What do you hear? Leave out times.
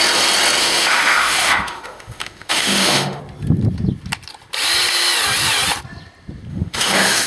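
Cordless drill-driver running in several bursts, drilling, with short pauses between runs.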